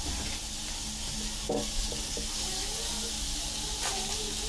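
Onion slices sizzling on a hot electric grill plate with a steady hiss, and a soft thump about two seconds in as a slice is set down on the plate.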